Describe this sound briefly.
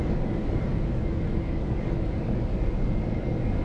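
Cockpit noise of a four-engine Boeing 747 during its takeoff roll.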